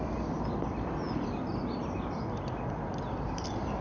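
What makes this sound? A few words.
birds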